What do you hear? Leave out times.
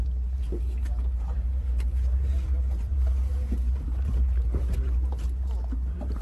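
A steady low rumble.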